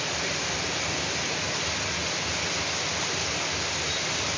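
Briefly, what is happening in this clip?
Heavy rain falling in a steady, even hiss, with no separate drops or other events standing out.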